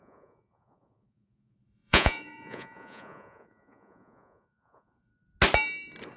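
Two shots from a Rossi R92 lever-action rifle in .357 Magnum, about three and a half seconds apart, each with a metallic clang that rings on for a moment. A softer mechanical clatter follows each shot as the lever is worked.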